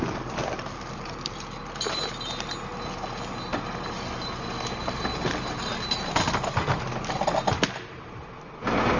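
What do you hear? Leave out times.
Zetor Proxima 90 tractor's diesel engine running to drive its Kučera forestry winch, with sharp clinks and knocks of chains and logs on top.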